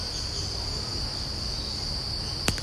Rainforest - Ferns Grotto (Kauai, Hawaii)
Recorded: February 2022
Location: Ferns Grotto, Kauai, Hawaii
Content: Sounds of Hawaiian rainforest
ambiance, bird, birds, birdsong, ferns-grotto, field-recording, forest, grotto, hawaii, hawaiian, kauai, nature, rainforest, tropical